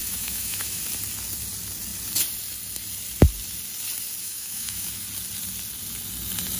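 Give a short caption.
Herb-crusted beef tenderloin sizzling steadily as it sears in a hot stainless steel pan.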